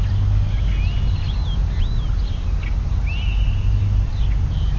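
Birds chirping, with many short whistled calls rising and falling in pitch, over a steady low rumble.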